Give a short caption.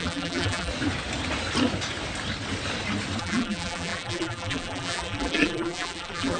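A pen of pigs feeding on chopped greens: scattered short grunts among wet chewing and snuffling.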